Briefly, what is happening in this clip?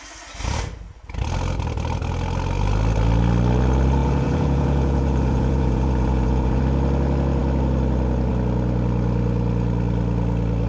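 Turbocharged Nissan Skyline GTS-t straight-six starting through a large-bore aftermarket exhaust.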